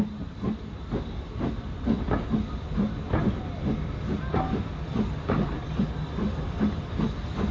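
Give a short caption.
Steam locomotive pulling away with a train, with a steady hiss of steam.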